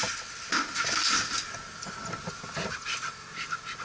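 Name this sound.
bees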